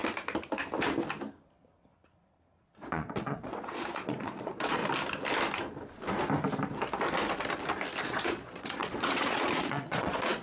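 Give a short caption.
Stiff clear plastic blister packaging crackling and clicking rapidly as small porcelain toy tea-set pieces are worked out of it, with now and then a light clink of ceramic.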